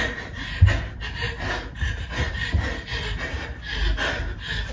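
A dancer breathing hard and panting, with dull thuds of bare feet landing on the floor, the loudest about a second in.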